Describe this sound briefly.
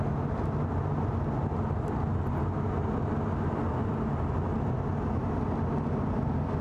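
Car cruising at steady highway speed heard from inside the cabin: a steady engine drone with tyre and wind noise, no revving.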